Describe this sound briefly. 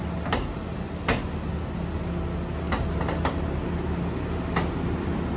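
Bombardier TVR rubber-tyred guided trams moving along their track.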